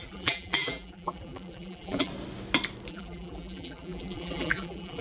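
Cutlery clinking and tapping on dinner plates, with a quick run of three clinks at the start, scattered single clinks after that, and a ringing clink near the end.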